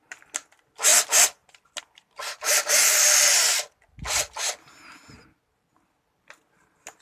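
Scraping and rubbing handling noises as a drill bit is fitted into a cordless drill's keyless chuck, its plastic sleeve turned by hand. A few short scrapes, then one longer rasp of about a second in the middle, with faint clicks near the end.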